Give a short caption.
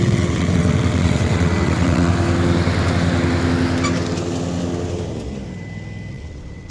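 A small engine running steadily.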